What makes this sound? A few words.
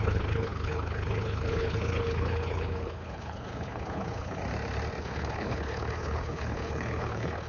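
backhoe loader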